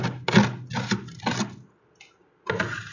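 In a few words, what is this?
frost scraping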